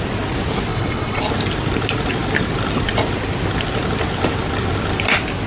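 Metal spoon clinking and scraping against a glass pie dish as it cuts into a pie, with small clicks throughout and one sharp clink about four and a half seconds in. Soft chewing sounds.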